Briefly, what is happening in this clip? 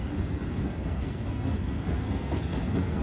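Freight cars of a passing freight train rolling by: steel wheels rumbling and clacking steadily on the rails.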